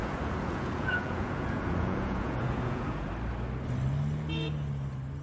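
Car traffic ambience: a car engine running amid road noise, with a brief horn toot about four and a half seconds in, fading out at the end.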